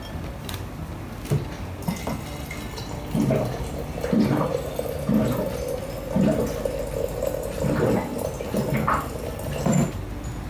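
Hot water running from a water dispenser into a container, with a gurgle about once a second. There is a sharp click at the very start.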